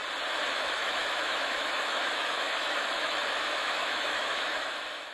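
Television static: a steady white-noise hiss that fades in, holds even, and drops away near the end.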